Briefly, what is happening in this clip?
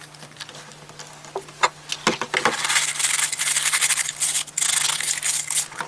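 Stiff nylon brush scrubbing plastic Dyson V10 parts in a basin of soapy water, in bouts of scratchy scrubbing with small splashes and plastic clicks, broken by short pauses.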